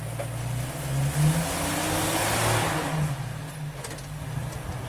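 Rock-crawler buggy's engine revving under load as it climbs over boulders, building to its loudest between about one and three seconds in and then easing back.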